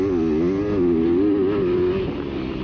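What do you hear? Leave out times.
Motocross bike engines racing: the pitch repeatedly rises and falls as the riders open and close the throttle and shift, with more than one bike heard at once.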